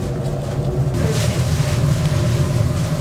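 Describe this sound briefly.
Kitchen cooking sounds.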